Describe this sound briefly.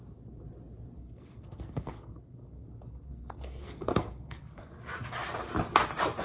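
Pages of a soft-covered picture book being handled and turned.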